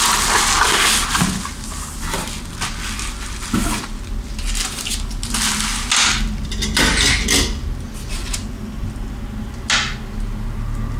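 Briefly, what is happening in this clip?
Cardboard parcel being opened by hand: packing tape tearing, cardboard flaps pulled and scraping, and plastic packaging rustling. It comes in a string of short rustles and sharp crackles.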